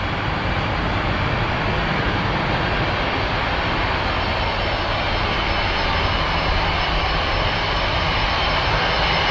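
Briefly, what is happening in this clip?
Airbus A320 jet engines on the landing rollout on a wet runway.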